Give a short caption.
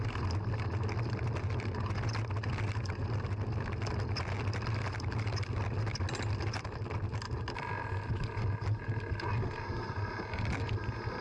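Wind buffeting the microphone of a camera carried on a moving mountain bike, over tyre noise on a gravel trail with many small clicks and rattles.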